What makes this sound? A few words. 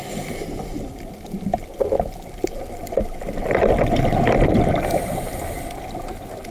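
scuba bubbles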